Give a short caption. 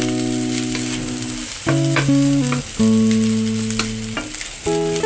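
Cooked rice sizzling as it is stir-fried in a non-stick wok, with a wooden spatula scraping and tossing it in frequent clicks and scrapes. A background tune of held notes plays underneath.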